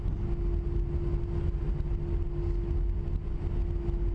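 Airbus A320-200 cabin noise: the jet engines running with a steady hum over a low rumble, heard from inside the cabin.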